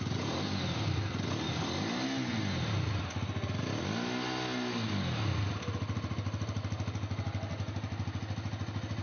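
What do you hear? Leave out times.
Bajaj Pulsar RS 200's 199.5 cc single-cylinder, liquid-cooled engine idling through its stock underbelly exhaust, with four quick throttle blips. Each blip makes the revs rise and fall back to idle, and the third is the highest.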